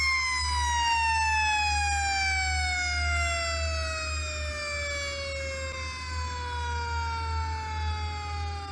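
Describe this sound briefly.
Seagrave fire engine running with its mechanical siren and air horn.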